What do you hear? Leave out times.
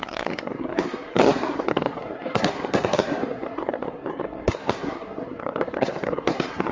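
Weco Highlander 53-shot, 25 mm fan firework battery firing.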